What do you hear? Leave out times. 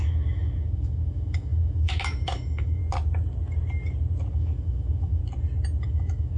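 Baby tapping the metal bars of a toy pull-along xylophone with a plastic mallet: a few scattered light taps.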